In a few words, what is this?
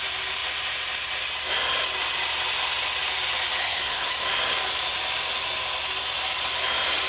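power tool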